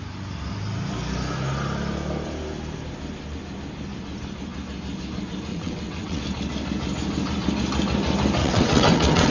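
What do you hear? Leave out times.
A motorcycle engine running nearby.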